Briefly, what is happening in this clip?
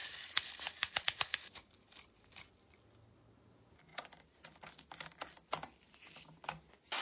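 Brass lighter part being scrubbed with a brush in soapy water.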